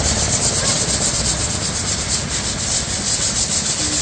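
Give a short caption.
Fast, repeated scratchy strokes of hands scrubbing the old paint off a concrete elephant statue, running throughout.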